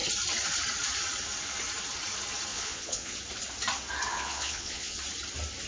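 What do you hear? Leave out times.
Kitchen sink faucet turned on and running steadily into the sink while hands are washed under the stream.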